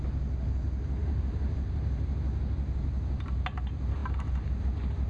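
A steady low rumble, with a few light metallic clinks a little past halfway, as a floor jack and its handle are moved.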